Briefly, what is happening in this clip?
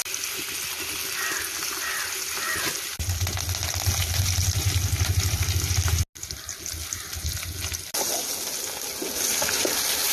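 Sardines frying in hot oil in a steel kadai.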